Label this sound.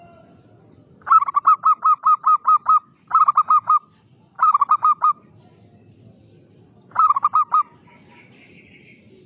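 zebra dove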